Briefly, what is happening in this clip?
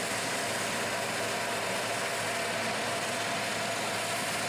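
Bizon combine harvester running steadily as it drives across a stubble field: its diesel engine and machinery hold a constant pitch, with no revving.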